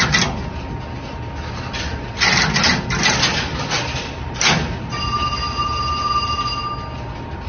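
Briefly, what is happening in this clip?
Bell System No. 1 Crossbar telephone switch at work: bursts of relays and crossbar switches clicking and clattering as a call is set up through the line link, senders and markers, over a faint steady tone.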